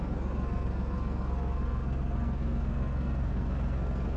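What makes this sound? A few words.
engine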